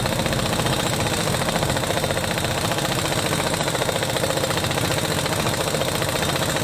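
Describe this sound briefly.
Pneumatic impact wrench hammering steadily on a gear puller's centre bolt, forcing a heat-treated, seized drive pulley off a lawn tractor transaxle shaft.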